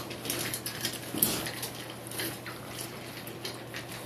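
Six-week-old boxer puppies eating dry kibble from steel bowls: faint, irregular crunching and clicking, with one sharper click right at the start.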